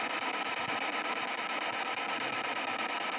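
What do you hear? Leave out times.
Handheld spirit box, a radio rapidly sweeping through stations, playing a steady hiss of static through its small speaker.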